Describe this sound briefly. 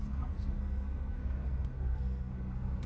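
Cabin noise of a Bombardier CRJ1000 taxiing: a steady low rumble and hum from its engines at taxi power, heard from inside the cabin.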